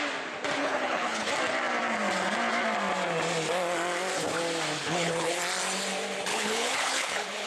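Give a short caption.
Turbocharged Mitsubishi Lancer Evolution cars driven hard.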